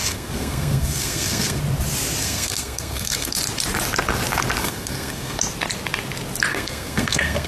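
Close-miked soft rubbing of fingertips over cream on skin, then a run of crisp, irregular clicks and taps as long acrylic nails handle a plastic cosmetic tube and lipstick case.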